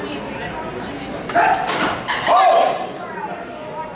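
Two loud shouts, about one and a half and two and a half seconds in, during a rapier-and-dagger fencing exchange, with a few sharp knocks between them as the blades meet.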